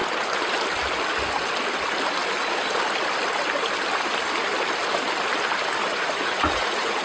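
A steady hiss, with a single sharp tap of a kitchen knife on a plastic cutting board about six and a half seconds in.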